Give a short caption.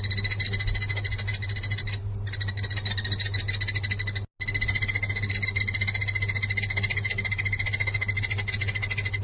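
A takur tenggeret barbet calling.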